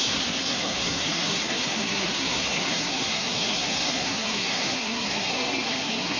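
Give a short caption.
Freight train of hopper wagons passing close by.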